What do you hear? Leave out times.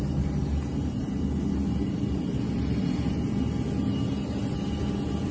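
Steady low rumble of cabin noise inside a Boeing 737 Business Jet, with faint hums that come and go above it.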